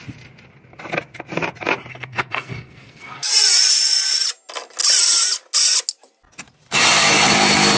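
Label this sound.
power tools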